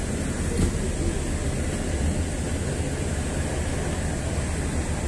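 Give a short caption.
Inside a LiAZ-5292 city bus on the move: the engine rumbles low and steady under road noise.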